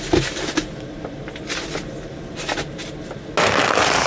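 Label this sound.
plastic wrap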